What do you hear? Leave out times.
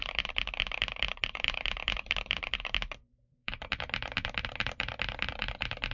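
Fast typing on a Zuoya GMK87 mechanical keyboard with MMD Holy Panda V3 tactile switches and XVX Damaged Mecha dye-sub PBT Cherry-profile keycaps.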